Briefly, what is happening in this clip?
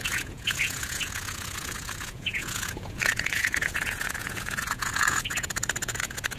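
Toothbrush bristles scrubbing wet plastic speaker parts: a scratchy rasp of quick back-and-forth strokes, with louder spells of harder scrubbing.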